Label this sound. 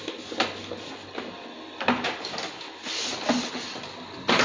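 printer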